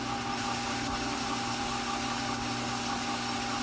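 Strauch Mad Batt'r electric drum carder running steadily: a constant motor hum.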